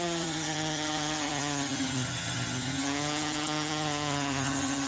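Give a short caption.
Husqvarna two-stroke chainsaw running at full throttle while cutting through a large log.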